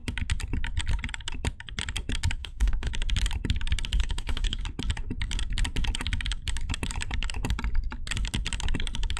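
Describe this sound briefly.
Continuous typing on a Lyn Whale R2 tenkeyless mechanical keyboard: a sandwich-mount aluminium case with a 1.6 mm stainless steel plate, Gateron Yellow linear switches lubed with 205g0, Durock screw-in stabilisers and DCS keycaps. It makes a rapid, unbroken stream of key strikes and bottom-outs.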